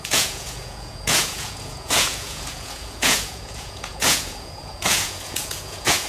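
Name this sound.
chopping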